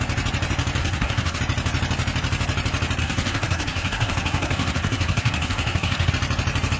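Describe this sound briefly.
A dompeng single-cylinder diesel engine running steadily under load, driving the water pump of a land tin-mining rig.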